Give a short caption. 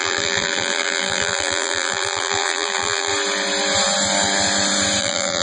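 Align T-Rex 500 flybarless electric RC helicopter in aerobatic flight: its motor and rotor blades run continuously, the pitch and loudness rising and falling a little as it flips and passes.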